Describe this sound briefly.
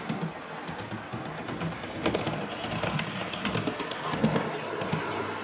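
Model railway railmotor (IDR Models Victorian Railways DERM) running on the track: a motor hum and gearing noise with the wheels clicking over rail joints, loud as it passes close.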